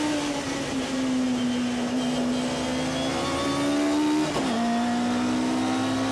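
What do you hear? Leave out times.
Ford Anglia race car's engine heard from inside the cabin at full throttle, revving high and climbing in pitch.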